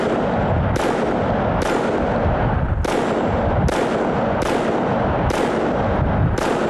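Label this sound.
pistol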